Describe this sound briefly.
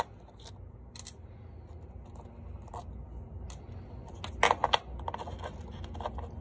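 Small metal screws and fuel-pump parts clicking and clinking against a steel diamond-plate surface as a small engine's diaphragm fuel pump is unscrewed and its cover lifted apart.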